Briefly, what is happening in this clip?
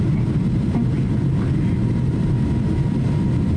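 Boeing 777-200 jet engines and airframe heard from inside the cabin during the takeoff roll, a loud steady roar with a thin high whine running through it, as the airliner accelerates and lifts off.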